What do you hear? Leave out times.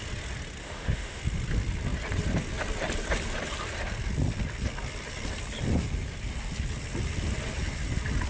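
Mountain bike riding down a steep dirt downhill trail: wind buffeting the microphone, tyres crunching over dirt, and the bike's chain and frame rattling and knocking over bumps.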